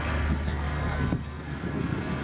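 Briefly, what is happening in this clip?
Alsthom diesel-electric locomotive 4207 running as it moves slowly away along the yard tracks.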